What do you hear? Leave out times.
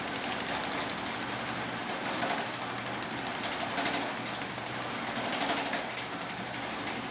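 A homemade power hammer, driven by a cut-down car differential, hammers rapidly on a sheet-metal panel being shrunk between its dies.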